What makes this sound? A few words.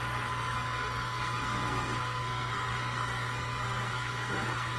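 heat gun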